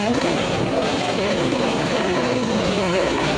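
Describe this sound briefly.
Motorcycle engine pulling away.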